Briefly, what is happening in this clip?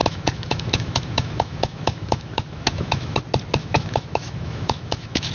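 Wooden pestle pounding chilies in a wooden mortar.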